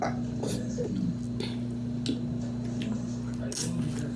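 Mouth sounds of eating a piece of fruit: a few soft lip and tongue clicks and smacks, with a louder wet suck about three and a half seconds in, over a steady low hum.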